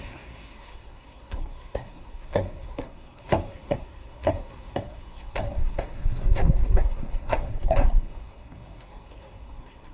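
Sharp knocks with a short metallic ring, about two a second, as the mechanic works a car's alloy wheel loose from the hub by hand. A heavier low rumble joins the knocks in the middle, and they stop as the wheel comes free near the end.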